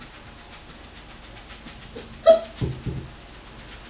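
Parson Russell terrier puppy giving one short, sharp yip about two and a half seconds in, followed by two or three shorter, lower sounds.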